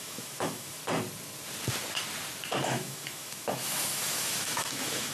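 Fingertips tapping a large touchscreen display: about seven soft, separate taps and knocks spread over a few seconds.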